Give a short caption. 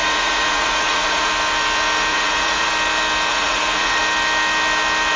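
Panasonic hair dryer running steadily: a motor whine of several fixed tones over the hiss of blowing air.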